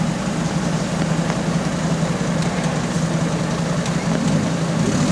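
Off-road 4x4 buggy's engine running at low revs as it crawls over rocks, a steady hum that grows louder near the end.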